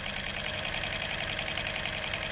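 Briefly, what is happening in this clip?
Chaika 144A sewing machine's electric motor and needle mechanism running on the first switch-on after the repair: a fast, even rattle over a steady motor hum.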